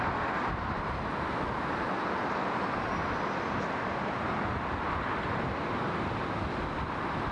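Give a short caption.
Airbus A380's four jet engines at high go-around power as the aircraft climbs away overhead, a steady loud noise. Gale-force wind buffets the microphone with uneven low rumbles.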